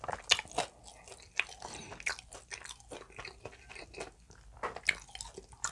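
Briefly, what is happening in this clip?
Close-miked chewing of crispy fried pork cutlet, a dense run of small crunches.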